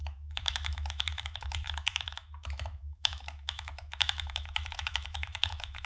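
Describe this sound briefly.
Fast, continuous typing on a mechanical keyboard with Gateron Milky Yellow linear switches, an aluminium plate with plate foam and GMK keycaps.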